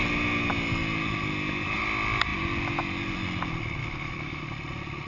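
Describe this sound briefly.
Yamaha YZ450F's single-cylinder four-stroke engine running at riding speed, its revs rising and falling several times with throttle and gear changes, over wind noise and scattered sharp clicks from the gravel road.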